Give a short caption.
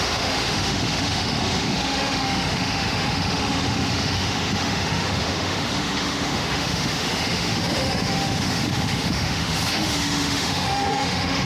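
Caterpillar 320D hydraulic excavator running steadily under load as it digs and swings, its diesel engine note with a thin whine that comes and goes.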